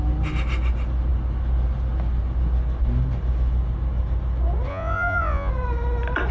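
Domestic cat giving one long yowl at a furry fake creature, rising in pitch, then falling and held: a wary, defensive call. It is followed by a quick run of about six sharp clicks, the first the loudest.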